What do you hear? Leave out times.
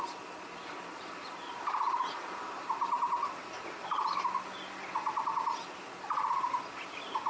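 Taiwan barbet calling.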